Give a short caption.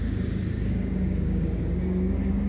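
Roush Mustang driving past, its exhaust going through mufflers that the owner is 99% sure are Spintechs.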